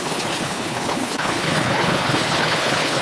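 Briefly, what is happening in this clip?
Meat sizzling on a street grill, a steady hiss with a low rumble behind it.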